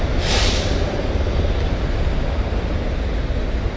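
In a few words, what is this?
road traffic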